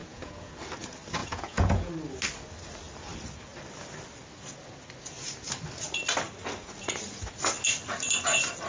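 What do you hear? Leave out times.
Labrador puppy scratching and scrabbling at a wooden door in irregular bursts, trying to get it open.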